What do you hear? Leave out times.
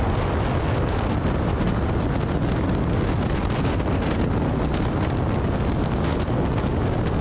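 Loud, steady rush of airflow over the microphone of a wingsuit pilot's camera in flight.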